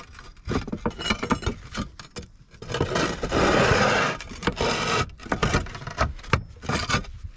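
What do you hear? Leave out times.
Concrete flat roof tiles knocking, clinking and scraping against each other as they are set back into place over a solar tile hook. There is a run of sharp clacks.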